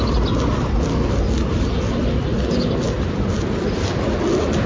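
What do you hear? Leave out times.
Outdoor street ambience: a steady low rumble of traffic, with no distinct single event.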